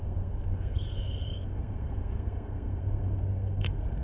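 Steady low drone of highway traffic, with a brief high-pitched tone about a second in and a sharp click near the end.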